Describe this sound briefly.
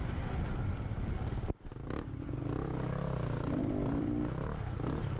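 Enduro motorcycle engine heard on board, revving up and down continuously as the rider works the throttle over rough dirt track.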